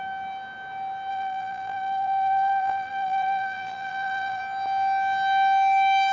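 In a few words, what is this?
warning siren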